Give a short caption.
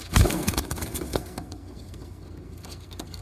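Black tippler pigeons cooing in low, drawn-out coos.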